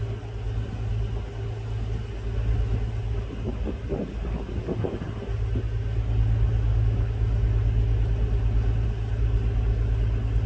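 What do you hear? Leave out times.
A river boat's engine running with a steady low drone, heard from on board.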